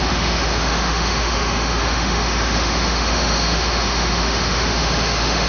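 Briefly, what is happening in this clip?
Water-well drilling rig's power unit running steadily, a constant loud machine drone with a deep rumble.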